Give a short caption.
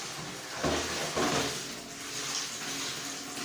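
Tap water running into a plastic basin.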